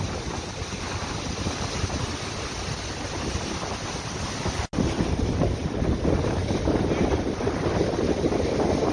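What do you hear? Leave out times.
Ocean surf breaking and washing up over rocks, with wind buffeting the microphone.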